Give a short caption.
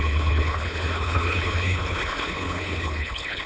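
Go-kart engine heard on board, its pitch rising and falling again and again as the throttle is opened and lifted through the corners, over a heavy low rumble.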